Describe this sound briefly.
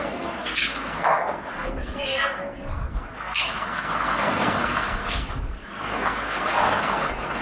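Indistinct murmur of several voices in a room, with no clear single speaker, broken by a few short, sharp hissy noises.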